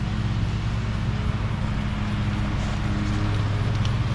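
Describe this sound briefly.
Small four-cylinder engine of an MG Midget sports car running steadily at low speed as it pulls up slowly.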